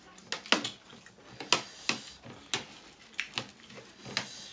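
Spoons and forks clicking and scraping on ceramic plates as several people eat: a string of irregular sharp clicks, about three a second.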